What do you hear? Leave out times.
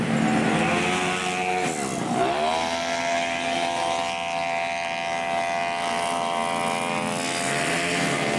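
Racing automatic scooters' engines running at high revs as they pass one after another.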